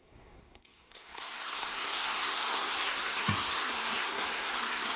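Audience applauding, starting about a second in after a brief hush and holding steady.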